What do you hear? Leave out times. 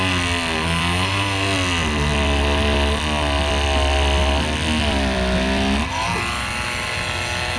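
Ingco 20V cordless oscillating multi-tool cutting into a durian's husk. Its motor note dips and recovers again and again as the blade bites into the rind, over a steady high whine.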